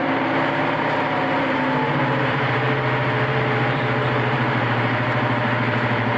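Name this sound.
diesel locomotive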